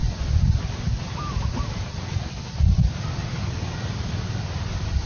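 Dusk outdoor ambience: a steady high insect drone, with low rumbles on the microphone that are loudest about two and a half seconds in, and a couple of faint short chirps.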